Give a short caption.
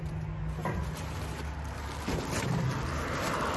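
Drum inlet of an underground waste container opening after a waste-pass scan.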